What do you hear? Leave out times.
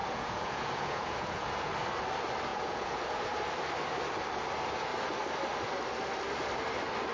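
Shantui DH17 crawler bulldozer working under load as it pushes soil: its diesel engine runs steadily while the steel tracks clank and rattle.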